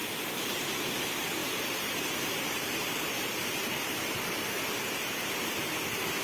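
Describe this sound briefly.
Swollen, muddy floodwater rushing and churning under a footbridge, a steady, unbroken torrent.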